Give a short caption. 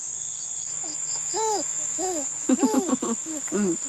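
Insects (crickets or cicadas) keep up a steady high-pitched buzz.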